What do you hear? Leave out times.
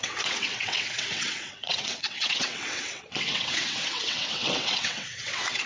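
Raw sugarcane being chewed close to the microphone: irregular crunching and cracking of the fibrous stalk mixed with wet sucking of the juice.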